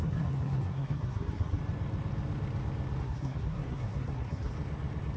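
GE Dash 9 locomotive's V16 diesel engine running steadily under load, heard inside the cab as a loud, low drone while the locomotive works in power against applied brakes.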